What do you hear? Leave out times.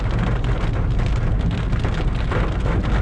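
Rain falling on a moving car, a dense crackle of drops over the steady low rumble of the car and its tyres on the wet road.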